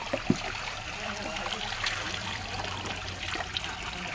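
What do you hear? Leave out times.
Water trickling steadily in a shallow rocky pond, with a few faint small splashes.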